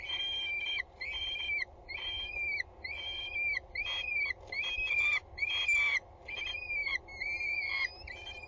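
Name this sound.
falcon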